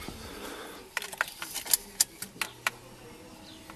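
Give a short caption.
Two loud bangs of the car being shut.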